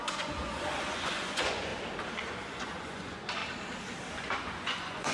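Ice hockey play in an indoor rink: a steady hiss of skates on the ice, broken by about half a dozen sharp clacks of sticks, puck and boards.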